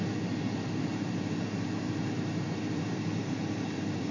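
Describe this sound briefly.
Cabin noise inside a McDonnell Douglas MD-80 taxiing: a steady hum and hiss from its rear-mounted Pratt & Whitney JT8D turbofans at low power.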